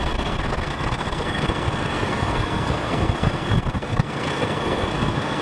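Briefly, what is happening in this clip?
British Rail Class 14 diesel-hydraulic locomotive running with a train, heard from an open coach window just behind it: a dense, steady mix of engine, wheels on rail and rushing air.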